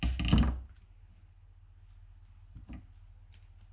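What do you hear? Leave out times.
Workbench handling noises as a length of wire is measured and cut.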